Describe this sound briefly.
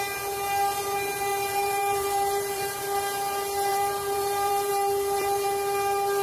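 Six-spindle CNC wood carving router running: the spindles give a steady high-pitched whine while the cutters chip through hardwood blocks.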